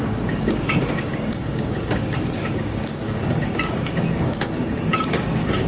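Soap-bar flow-wrap packing machine running, its chain conveyor pushing bars in under the wrapper film: a steady mechanical clatter with repeated sharp clicks, a little louder near the end.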